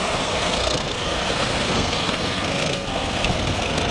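Main battle tank driving past on a paved road, its engine running steadily with the noise of its tracks.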